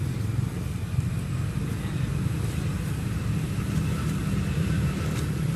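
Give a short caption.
Steady low rumble of outdoor background noise.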